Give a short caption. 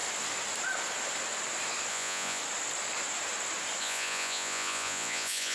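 Steady high-pitched drone of insects, crickets or similar.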